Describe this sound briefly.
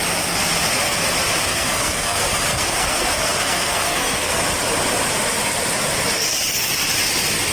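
Steady rushing noise of rain and floodwater.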